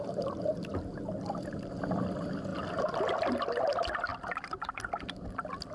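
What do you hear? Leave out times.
Water rushing and gurgling past an underwater camera on the hull of a moving pedal boat, heard through the water.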